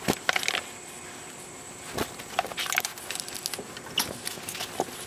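Light handling noises: scattered small clicks and rustles as a coiled power cable is unwound and handled.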